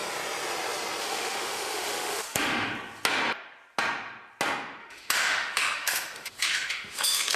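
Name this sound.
hammer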